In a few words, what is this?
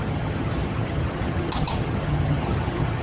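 computer mouse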